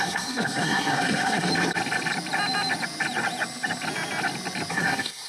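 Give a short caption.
FDM 3D printer printing a small plastic part (a replacement whistle piece for a singing-fish toy): its stepper motors whine in short tones that keep changing pitch as the print head and bed move back and forth, over a steady hiss.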